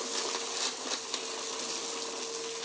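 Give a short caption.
Bagless Bissell upright vacuum cleaner running on carpet.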